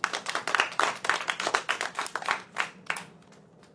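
A short round of applause: many distinct hand claps for about three seconds, then they stop.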